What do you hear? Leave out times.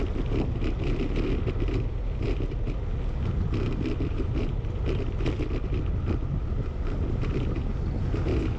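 Wind buffeting the microphone of a camera riding on a moving bicycle: a steady low rumble, with many small clicks and rattles throughout.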